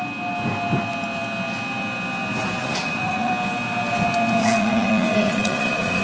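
Electric train's traction motors whining from inside the car as it brakes into a station, several tones falling slowly in pitch as it slows, with a few faint clicks.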